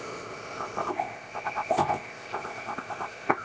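Steady electric hum of an industrial sewing machine's motor left running between seams, under scattered soft rustles and clicks of fabric being handled. The high part of the hum cuts off about three-quarters of the way through.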